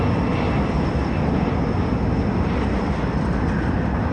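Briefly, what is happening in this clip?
Engines of an Embraer E175 regional jet climbing out after takeoff.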